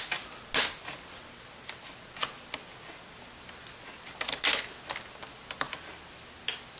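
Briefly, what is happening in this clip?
Plastic snap clips of a Dell Inspiron N4010's screen bezel popping loose as the bezel is pried off by hand. Sharp clicks and cracks come in bunches.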